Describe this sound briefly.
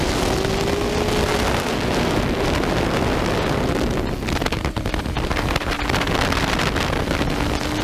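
Heavy wind buffeting on a bike-mounted action camera's microphone over a KTM 690 SMC's single-cylinder engine at racing speed.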